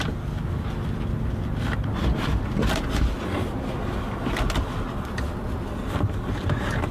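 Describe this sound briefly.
Scattered knocks and scrapes as a 2004 Mustang GT's front seat belt retractor spool and webbing are worked out through a slot in the plastic rear-quarter trim panel, with a steady low rumble underneath.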